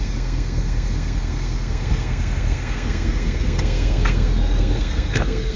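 The Mustang GT's 5.0-litre V8 idles steadily with a low, even rumble. Near the end come a couple of sharp clicks as the door is unlatched and swung open.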